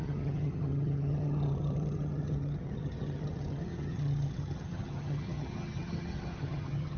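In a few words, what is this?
bus engine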